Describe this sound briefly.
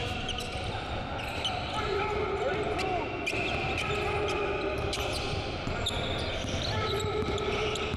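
Basketball dribbled and bouncing on a hardwood gym floor in repeated sharp knocks, with many short squeaks of sneakers on the court. Players' voices call out throughout, echoing in the large gym.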